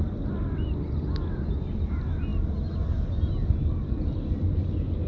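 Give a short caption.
Calm shoreline ambience: a steady low rumble.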